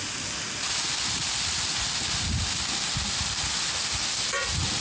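Sliced pork sizzling on a griddle over a portable butane stove: a steady hiss like the sound of rain, getting louder about half a second in. A couple of short light clicks near the end.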